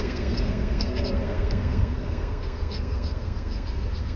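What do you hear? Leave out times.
Light, irregular metal clicks and scratching as the thermostat housing on a Chevy 454 V8 is worked loose by hand, over a steady low rumble.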